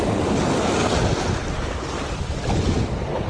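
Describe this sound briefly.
Choppy sea waves washing and splashing against a breakwater, with wind buffeting the microphone.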